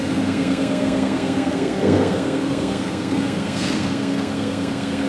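Heavy truck engines running steadily at a concrete pour, a low drone from the ready-mix trucks and concrete pump. A brief thump comes about two seconds in, and a short hiss about three and a half seconds in.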